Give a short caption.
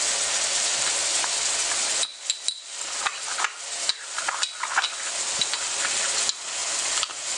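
Beef pieces frying in a steel wok: a steady, high sizzle.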